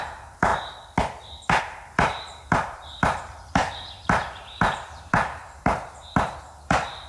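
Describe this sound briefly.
Axe chopping at a standing pine tree.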